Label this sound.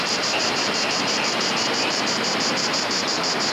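insects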